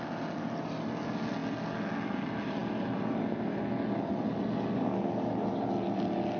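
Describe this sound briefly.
Powerboat engines running steadily at speed.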